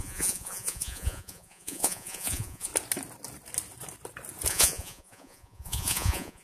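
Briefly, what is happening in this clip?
Footsteps crunching through dry brush and dead branches: an irregular run of crackles and snaps with low thumps mixed in.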